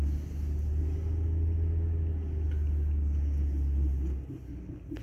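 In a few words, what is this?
car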